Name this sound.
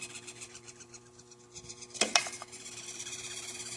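velvet ant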